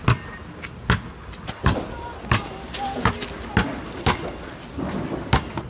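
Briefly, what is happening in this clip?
Firecrackers going off one after another in a street.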